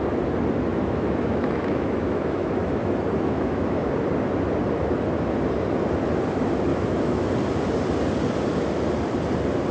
Neringos sav., Lithuania - Nida Forest at Night
Recordist: Saso Puckovski. Calm night inside the forest, woodpeckers, nocturnal insects, wind. Recorded with ZOOM H2N Handy Recorder.
2 August 2016